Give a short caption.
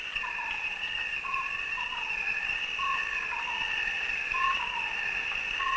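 Steady, high-pitched drone of rainforest insects.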